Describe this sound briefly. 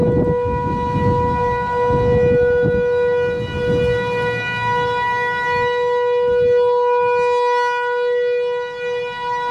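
Model 508 rotating outdoor warning siren sounding its steady wail test signal on one held pitch, growing louder and fainter as the rotating head sweeps past.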